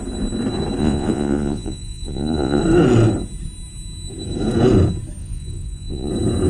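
Radio-controlled rock crawler's 550 brushed electric motor and geared drivetrain whining in three short bursts, each rising and then falling in pitch as the throttle is blipped.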